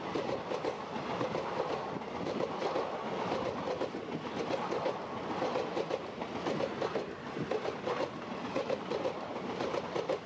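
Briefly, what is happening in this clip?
WDP4D diesel locomotive sounding its multi-tone air horn in two blasts as it passes close by.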